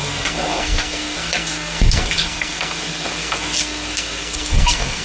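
Wooden parts being handled and set down on a wooden workbench: scattered light clicks and taps, with two heavier knocks about two seconds in and near the five-second mark.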